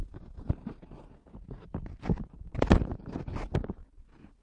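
Clip-on lavalier microphone being handled and fastened to a shirt: irregular knocks, clicks and cloth rubbing picked up directly by the mic, loudest about three seconds in.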